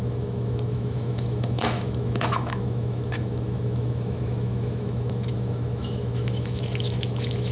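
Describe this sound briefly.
A plastic surprise egg clicking open over a glass bowl.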